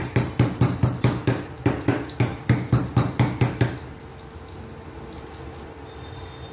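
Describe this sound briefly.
A kitchen knife striking lemongrass stalks on a wooden cutting board.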